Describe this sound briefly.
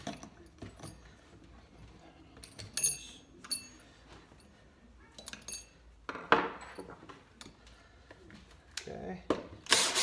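Cordless drill-driver turning bolts on a scooter wheel hub, running in bursts.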